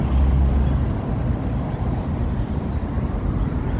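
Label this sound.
siren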